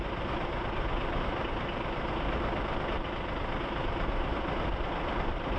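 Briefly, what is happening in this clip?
Fire-department aerial ladder truck's diesel engine idling close by, a loud, steady running sound that does not change.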